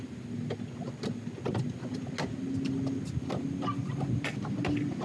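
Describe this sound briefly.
Scattered light clicks and taps of vinyl post-wrap pieces being handled and pressed into place around a porch post.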